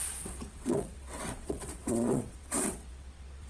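A few short rubbing and scraping noises close to the microphone, as objects on a shelf are handled, in about four separate strokes.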